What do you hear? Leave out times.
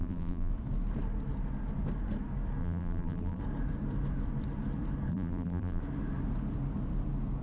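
A motor vehicle runs steadily with road noise, a continuous low hum.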